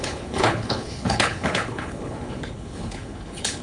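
Handling noise as a pleated paper blind is picked up: a few short knocks and rustles, the sharpest about half a second in and again near the end.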